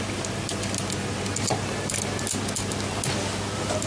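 Scattered small clicks and taps of wire and a screwdriver against the plastic housing and terminals of a contactor as a wire is routed and connected, the sharpest about two and a half seconds in, over a faint steady hum.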